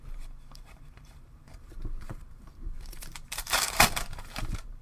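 Foil wrapper of a trading card pack crinkling and tearing, loudest for about a second near the end, among light clicks of cards being handled.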